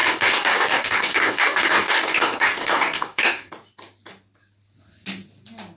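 Audience applause in a small room, dying away about three seconds in to a few scattered claps. About five seconds in there is a single light knock as an acoustic guitar is set in its stand.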